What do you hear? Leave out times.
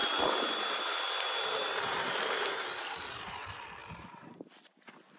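Greenworks battery-powered electric chainsaw starting suddenly and cutting through a small mesquite trunk at its base, a steady high motor whine over the chain noise.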